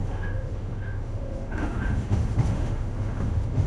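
JR West 115-series electric multiple unit KuMoHa 115-1659 running along the line, heard from inside its driver's cab: a steady low rumble of wheels and traction motors, with a faint motor whine and a few light knocks from the wheels on the track.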